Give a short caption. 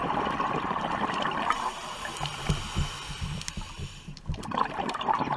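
Scuba diver breathing through a regulator underwater.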